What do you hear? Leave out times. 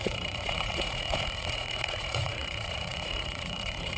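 Cyclocross bike ridden fast over rough grass: wind rushing over the microphone and the bike rattling and clattering over the bumps.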